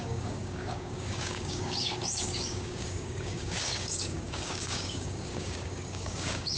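Birds chirping now and then: several short, high calls, over a low steady background hum.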